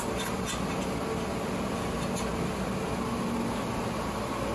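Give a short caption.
Steady hum of laundry-room machinery.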